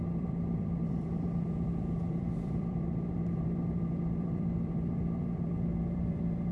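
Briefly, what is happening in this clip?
MAN Lion's City NL 323 Euro 6 bus with a ZF Ecolife automatic gearbox: the diesel engine idles steadily.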